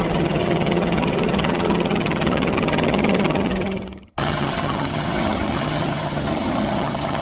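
Single-engine turbine helicopter, an AS350 AStar, running steadily in a hover with its main-rotor thrum and engine drone. The sound drops out abruptly about four seconds in and comes straight back with a slightly different tone.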